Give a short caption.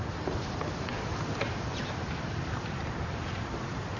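Light knocks and clicks of a man moving about a room and handling things.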